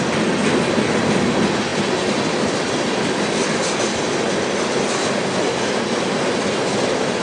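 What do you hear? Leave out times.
Freight cars of a long mixed train rolling past at speed: a steady rumble of steel wheels on rail, with repeated clickety-clack of the wheels over rail joints.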